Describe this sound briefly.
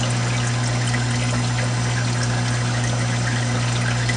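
Saltwater aquarium sump and refugium water flow: a steady trickling, splashing pour of water over a constant low hum from the pump.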